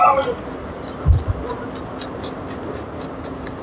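Mostly quiet room tone, with a brief faint high squeak-like sound just after the start and two soft low bumps about a second in.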